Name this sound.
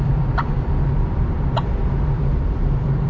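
turkey call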